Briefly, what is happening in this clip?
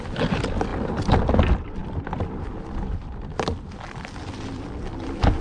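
Offroad wheelchair rolling over rough forest ground: irregular crunches, knocks and rattles over a low rumble.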